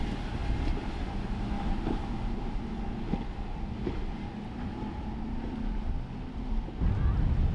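Outboard engines of a center-console fishing boat running at high speed, a steady loud drone, with rushing spray from the hull.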